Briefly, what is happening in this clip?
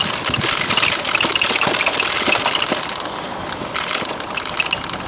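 Bicycle jolting over cobblestones: a continuous dense rattle and clatter of the bike's loose parts.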